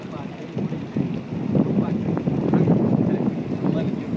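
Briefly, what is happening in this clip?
Wind buffeting the microphone on a moving ship's deck, with indistinct voices in the background.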